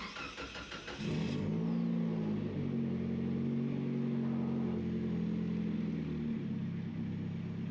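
An offroad race car's engine cranked on the starter for about a second and a half, catching and then running steadily at idle.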